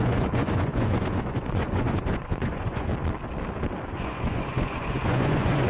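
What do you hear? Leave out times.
Heavy wind rushing over the microphone of a camera riding on a motorcycle at road speed, with the motorcycle engine running underneath.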